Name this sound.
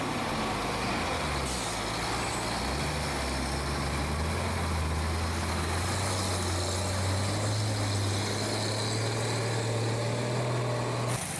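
truck engine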